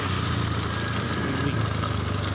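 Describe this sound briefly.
Small motorcycle engine running as the bike rides slowly along.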